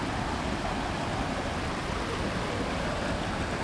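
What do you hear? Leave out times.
Steady rushing of river water pouring over a rocky cascade.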